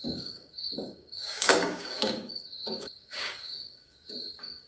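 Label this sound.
cricket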